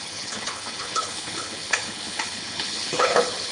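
Yogurt sizzling as it hits the hot oil and fried spice masala in a metal kadai, with a fork scraping and clicking lightly against the pan as it is stirred in. Steady hiss, with a brief louder scrape about three seconds in.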